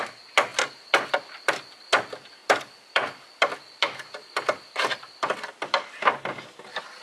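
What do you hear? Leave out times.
Knife blade chopping into split green bamboo: a few scattered knocks early on.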